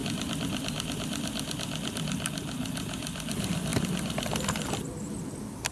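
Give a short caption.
Model steam engine of a Marten & Howes steam plant running with a fast, even beat.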